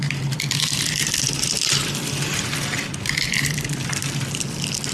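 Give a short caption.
A knife cuts into bars of soap scored in a fine grid, and small soap cubes break off and scatter with crisp crackling and crunching. This comes in three stretches with pauses between, over a faint steady low hum.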